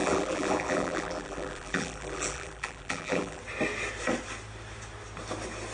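Wooden bed slats being handled: rubbing and scraping at first, then several sharp wooden knocks as they clatter against each other and the bed frame.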